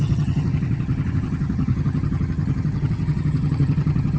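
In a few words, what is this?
motorcycle engine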